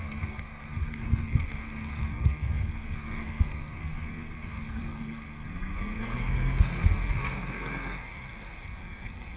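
Motorboat engine running steadily, its pitch rising as it revs up about five and a half seconds in, then the engine note drops away about two seconds later. Wind buffets the microphone throughout.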